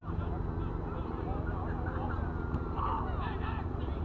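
Open-air sports-field ambience: a steady low wind rumble on the microphone with faint distant calls, briefly cut off at the start by an edit.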